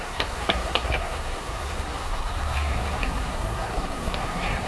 marnach, memorial bell and flags
A small memorial square with an old bell and a group of flags that flatter in the wind while their ropes play the metal pole. Nearby the main road with dense morning traffic and more distant a group of sheeps at a farm yard.
Marnach, Denkmalglocke und Flaggen
Ein kleines Denkmal mit einer alten Glocke und einigen Flaggen, die im Wind flattern, während ihre Seile an ddie Metallpfähle schlagen. Nebenan die Hauptstraße mit dichtem Morgenverkehr und weiter weg eine Gruppe von Schafen auf einem Bauernhof.
Marnach, cloches et drapeau du mémorial
Un petit square commémoratif avec une vielle cloche et un groupe de drapeaux qui flottent au vent tandis que leurs câbles cognent contre le mât en métal. A proximité, la route principale avec un trafic matinal intense et plus loin encore, un groupe de moutons dans la cour d’une ferme.
Marnach, Luxembourg, 13 September